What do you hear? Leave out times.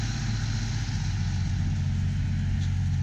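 Allis Chalmers 4W-305 tractor's 12-litre six-cylinder diesel engine running steadily under load while pulling a disk ripper through the soil.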